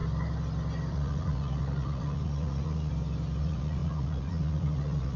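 Semi-truck's diesel engine running steadily at low revs, a constant low hum heard from the cab.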